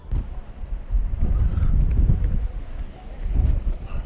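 Wind buffeting the microphone: a loud, gusting low rumble that swells about a second in and again near the end, with a light knock near the start.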